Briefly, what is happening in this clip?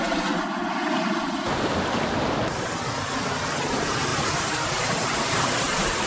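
Whitewater rapids rushing around an inflatable kayak as it runs down a rocky drop: a dense, steady noise of churning water, with wind on the microphone.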